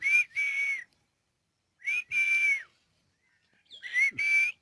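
A person whistling to call dogs: three whistled calls about two seconds apart, each a short rising note followed by a longer steady, high note.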